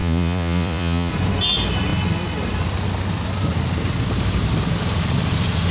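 A vehicle engine running steadily from inside the moving vehicle, with the hiss of rain and traffic on a wet road. A short, high horn toot sounds once, just under two seconds in.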